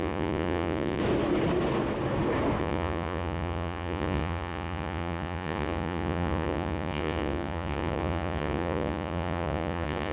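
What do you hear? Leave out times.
Hankyu 3300 series eight-car electric train running at speed, heard from inside the leading car: a continuous rumble of wheels and motors with a steady whine.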